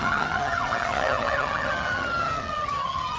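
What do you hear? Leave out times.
Several police car sirens sounding at once, their wailing and yelping tones sweeping up and down and overlapping, over the low steady sound of car engines.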